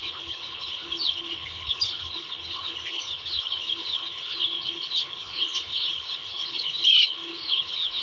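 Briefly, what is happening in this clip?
A large flock of young chicks peeping continuously: a dense chorus of short, high, falling cheeps, with a faint steady hum underneath.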